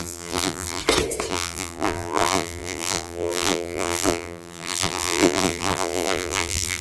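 Yu-Gi-Oh trading cards being flicked one after another from a stack, soft quick card clicks and slides at about two a second, thinning out near the end.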